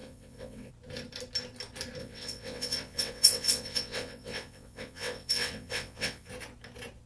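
A metal socket heating die being worked onto the heater plate of a PPR pipe fusion welder: a tight fit, giving an irregular run of small metal clicks, taps and scrapes. The sharpest click, about three seconds in, rings briefly.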